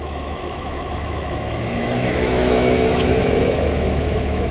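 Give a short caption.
City street traffic.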